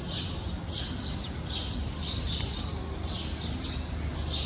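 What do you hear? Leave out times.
Small birds chirping in a dense, continuous chorus of short high notes, over a steady low hum.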